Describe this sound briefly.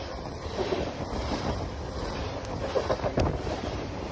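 Loaded CSX coal train's open-top coal cars rolling past close by: a steady rumble and rattle of steel wheels on rail, with a few sharp clicks as wheels cross rail joints.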